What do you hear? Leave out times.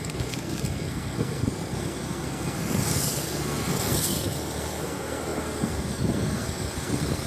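Motorcycle running at road speed: a steady low engine hum under heavy wind and road noise on the microphone, with a few brief louder swells.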